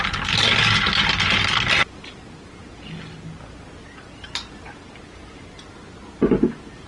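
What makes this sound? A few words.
ice in glass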